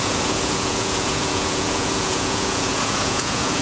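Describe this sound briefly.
Steady machinery noise of a running bubble-film sheet extrusion line: an even, hiss-like din with a faint steady hum that fades in and out.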